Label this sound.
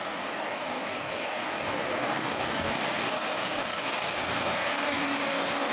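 dump truck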